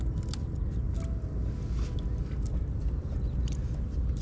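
Small splashes, trickles and drips as hands grope about in shallow water among sticks, over a steady low rumble.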